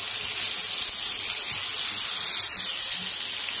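Chicken pieces frying in hot oil with ginger-garlic paste, curry leaves and green chillies, a steady high-pitched sizzle as the chicken is sautéed.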